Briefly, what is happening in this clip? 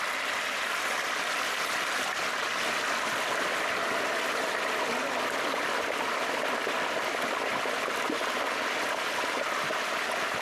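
Whole green coconuts frying in hot oil in a large wok.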